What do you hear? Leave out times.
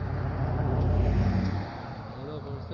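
Pickup truck passing close by.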